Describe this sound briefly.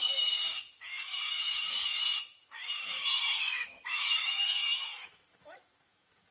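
Domestic pig squealing loudly.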